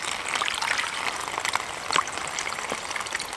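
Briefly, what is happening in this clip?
Water poured in a thin stream from a stainless steel bottle into the narrow spout of a soft plastic water pouch: a faint, steady trickle with small splashes.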